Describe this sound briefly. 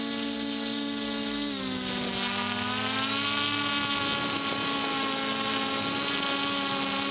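Hexacopter drone's electric motors and propellers buzzing steadily in flight, heard from the onboard camera.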